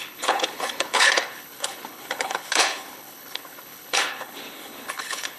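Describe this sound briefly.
Bolt of a Mauser bolt-action rifle being opened and drawn out of the receiver: a series of separate sharp metallic clicks and clacks.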